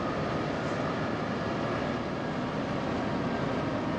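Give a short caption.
Diesel engines of Peterbilt semi trucks running steadily as the tractor-trailers pull slowly past.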